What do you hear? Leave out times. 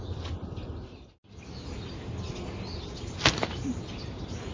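Outdoor backyard ambience.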